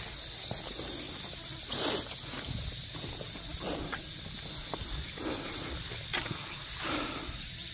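A hiker's footsteps on a mountain trail, a handful of uneven steps, over a steady high insect buzzing. The sound cuts off suddenly near the end.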